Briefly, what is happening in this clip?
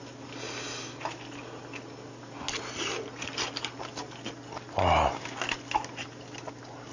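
Close-up eating of steamed shellfish: chewing and biting, with scattered clicks and clinks of chopsticks against clam and scallop shells and the pot.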